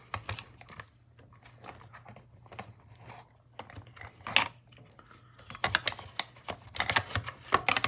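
Scattered light clicks and taps of a hex driver and hard plastic parts being handled on the underside of a Traxxas Sledge RC truck, with a sharper tap a little past halfway and a busier run of clicks near the end.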